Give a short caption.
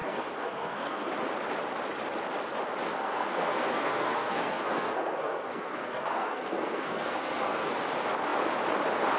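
Wind rushing over the onboard camera of a Mini Talon RC plane in flight, with the steady hum of its electric motor and propeller underneath.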